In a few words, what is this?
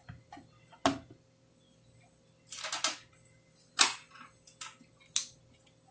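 multimeter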